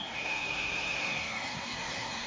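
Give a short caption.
Power screwdriver driving a 1 1/4-inch screw through a metal connector plate into a wooden sidewall base.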